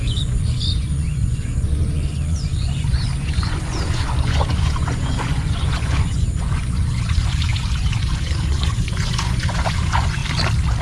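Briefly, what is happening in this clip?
Monsoon rain ambience on a walk.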